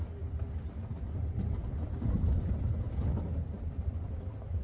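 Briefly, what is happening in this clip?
Safari vehicle's engine running as it drives along a forest track.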